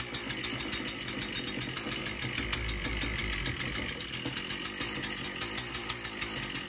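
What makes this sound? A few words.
trimmer engine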